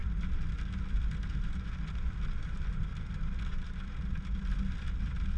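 Steady low rumble of a car driving on a wet highway, heard from inside the cabin, with a lighter hiss of rain and spray over it.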